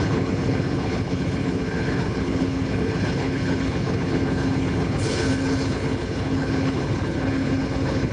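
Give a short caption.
Amtrak GE P42DC Genesis diesel locomotive drawing into the station at the head of its passenger train, its engine running steadily.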